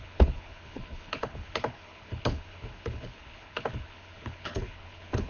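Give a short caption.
Computer keyboard typing: irregular keystrokes and clicks while values are entered.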